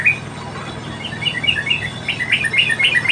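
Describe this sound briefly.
Sooty-headed bulbul chirping at the nest.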